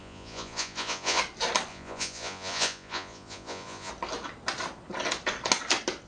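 Close-miked eating sounds: chewing with quick, irregular wet mouth clicks and crackles. Near the end a plastic water bottle crinkles as it is tipped up to drink.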